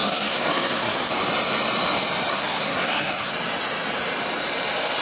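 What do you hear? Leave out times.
Gas torch flame burning with a steady rushing hiss as it heats a steel locomotive tire ring to expand it for shrink-fitting.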